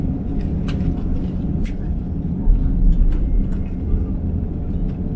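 Cabin noise inside an Airbus A350-900 taxiing after landing: a steady low rumble of the engines at idle and the wheels rolling on the taxiway, swelling briefly about two and a half seconds in, with scattered light clicks and rattles.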